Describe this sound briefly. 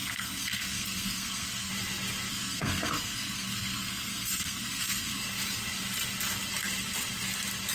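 Blue crab and scallops frying in garlic butter in a stainless skillet: a steady sizzle with small crackles.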